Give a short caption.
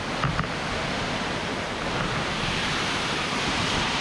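Steady rushing of a waterfall.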